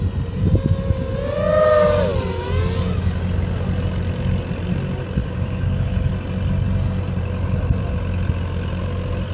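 Small FPV 250-class racing quadcopter's motors whining overhead, the whine swelling about one and a half seconds in as it comes closer, rising slightly in pitch and then dropping as it moves off, then going on as a faint steady whine. A single click about seven and a half seconds in.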